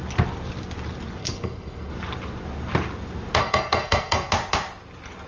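A spatula stirring macaroni and cheese in a glass mixing bowl and knocking against the glass: a few scattered knocks, then a quick run of about seven knocks in just over a second, a little past halfway through.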